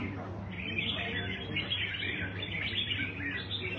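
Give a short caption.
Caged red-whiskered bulbuls singing and chirping over one another in a dense chorus.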